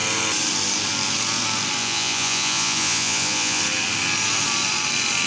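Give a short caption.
An engine running steadily, its pitch drifting slowly up and down, over a constant rushing noise.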